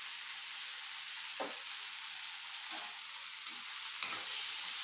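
Sprouted green gram sundal sizzling steadily in a hot metal kadai, a steady high-pitched hiss. A few light knocks of the steel spatula against the pan come through, with a slight rise in level near the end as stirring starts.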